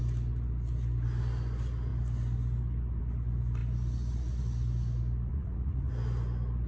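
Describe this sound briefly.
A man's slow deep breathing while holding a one-leg yoga balance.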